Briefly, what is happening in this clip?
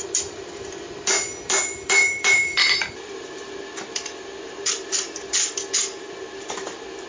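Ball-peen hammer striking hot railroad-spike steel on a Peddinghaus anvil, in runs of quick blows with short pauses between, many strikes leaving a clear anvil ring. A steady hum runs underneath.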